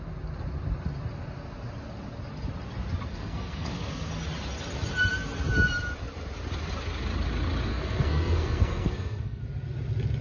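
A Meitetsu train running past with a low rumble that swells through the middle. A brief high wheel squeal comes about four and a half seconds in.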